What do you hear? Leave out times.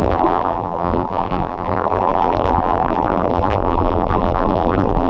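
Water rushing and wind buffeting the microphone of a board-mounted action camera as whitewater washes over the surfboard's nose, with a few sharp splashes of spray against the camera.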